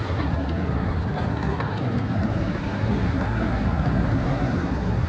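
Steady street ambience dominated by the low rumble of passing road traffic.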